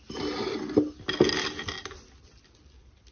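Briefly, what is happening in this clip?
Orchid stones and bark chips being dropped and pressed into a terracotta orchid pot: small hard pieces clicking and rattling against each other and the clay, in three short bouts with quiet gaps between.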